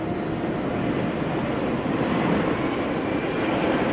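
Airbus A380 on final approach, its four jet engines making a steady rushing roar that grows a little louder as it passes low toward the runway.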